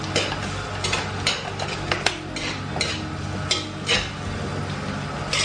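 A metal spoon scraping and clinking irregularly against a large aluminium wok while onions and garlic are stirred in hot oil, over a steady low hum.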